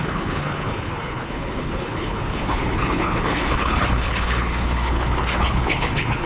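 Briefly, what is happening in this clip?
Heavy trucks passing close by, their diesel engines running loud and low.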